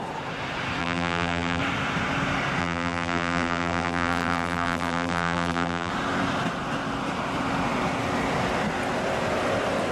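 Narrow-gauge Mk48 diesel locomotive running as it approaches and draws alongside hauling open passenger cars, its engine mixed with the steady sound of wheels rolling on the rails.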